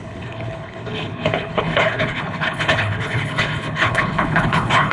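Metal frying pan scraping and tapping against a plate as a cooked omelette is slid out of it: a quick run of short scrapes that start about half a second in and grow busier toward the end.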